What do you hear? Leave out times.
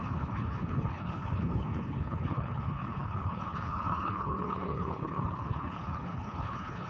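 A vehicle's engine running with road and wind noise, heard from on board as it travels along a dirt road, with a steady whine over a rumbling drone.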